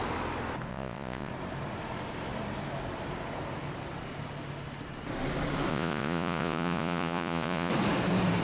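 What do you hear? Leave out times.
Volvo and Saab cars driving slowly past one after another at low revs.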